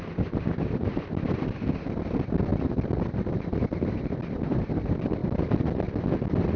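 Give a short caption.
Wind rushing over the microphone of a camera mounted on a moving motorcycle, mixed with the motorcycle running at road speed, a steady noise with no gear changes or revving standing out.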